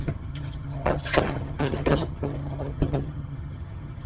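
Gloved hands handling a cardboard card box and its foam insert: a quick run of scrapes, rustles and light knocks from about one to three seconds in, over a steady low hum.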